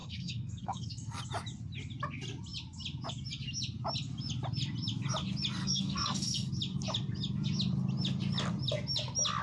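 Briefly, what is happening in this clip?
Hen clucking in short calls while her chicks peep rapidly and continuously in high notes, over a low steady hum.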